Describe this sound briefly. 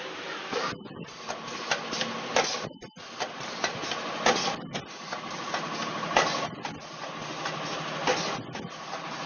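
Ultrasonic welding machine cycling automatically on kitchen scouring sponges.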